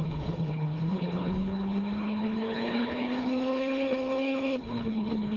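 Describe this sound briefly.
Skoda Fabia S2000 rally car's four-cylinder engine heard from inside the cabin at full stage pace. It revs high, climbing and falling with the gear changes, and drops sharply several times as the car brakes for corners.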